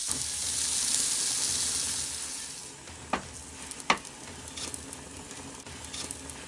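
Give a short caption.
Tandoori prawns and flatbreads sizzling on a gas barbecue grill over open flames, a steady hiss.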